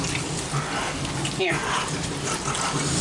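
A crowd of raccoons eating at close quarters: faint scattered chewing, shuffling and small clicks, busiest in the second half.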